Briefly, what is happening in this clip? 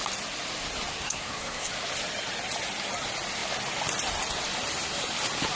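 Steady rush of water running over rocks in a shallow mountain stream below a waterfall.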